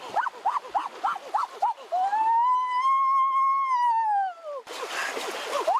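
A man's high-pitched voice yelping in quick short "oh" cries, then one long wail that rises and falls from about two to five seconds in. Rushing, splashing water comes in near the end, with more short cries over it.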